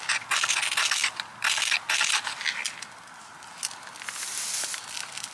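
A ferro rod scraped hard with a steel striker about five times in quick succession, throwing sparks to light tinder. About four seconds in comes a softer, longer rustling hiss as the tinder catches and dry ferns are laid on.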